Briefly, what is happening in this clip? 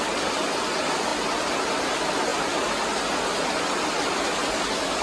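Heavy monsoon rain pouring steadily.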